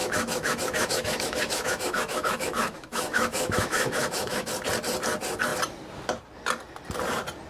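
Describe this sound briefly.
Steel card scraper being rubbed back and forth on a sharpening stone in quick, even strokes with a faint metallic ring, honing its edge.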